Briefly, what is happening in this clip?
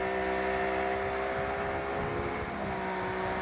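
Motorboat engine running at low speed.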